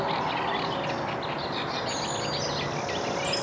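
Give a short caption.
Eurasian reed warblers singing in a reed bed: fast, chattering runs of repeated high notes, several birds overlapping, over a steady outdoor background hiss.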